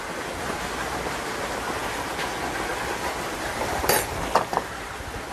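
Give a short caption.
Steady rushing background noise, with a few sharp clinks of metal tongs against the pan and bowl as chicken is served.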